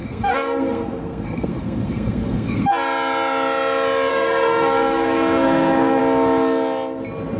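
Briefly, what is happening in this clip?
Diesel locomotive air horn on an ex-Florida East Coast GP38-2 sounding the grade-crossing signal: two long blasts, a short one and a final long one, with a crossing bell ringing in the gaps. After the last blast the locomotives pass close by, engines running and wheels clacking over the rails.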